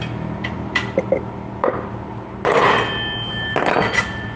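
Metal parts of a Honda Vario scooter's CVT pulley knocking and clinking as they are handled and fitted together: about seven separate sharp knocks, the loudest a bit over halfway in ringing on for about a second.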